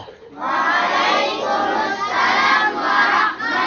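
A group of children's voices calling out together, many voices at once in loud, overlapping phrases, starting about half a second in.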